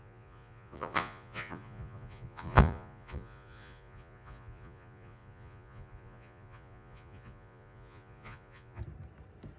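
Light taps and clicks of hand-stamping on a stamping platform. One sharp clack about three seconds in as the hinged clear plate carrying the rubber stamp is closed onto the card.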